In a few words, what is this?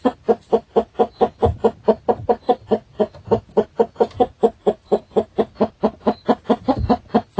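chicken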